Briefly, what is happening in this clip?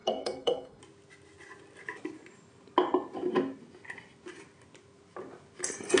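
Clinks and rattles of small metal engine parts being handled and pushed together: a Vespa PK50 carburettor and intake manifold fitted onto the engine by hand. They come in three bunches.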